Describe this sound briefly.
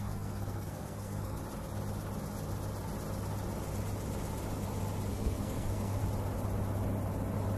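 New Holland Clayson 1530 combine harvester running while it cuts and threshes wheat: a steady low engine hum under the dense rush of the threshing machinery, growing gradually louder.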